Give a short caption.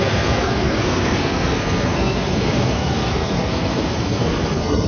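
Swollen, muddy river in flood rushing past: a steady, full rush of turbulent water.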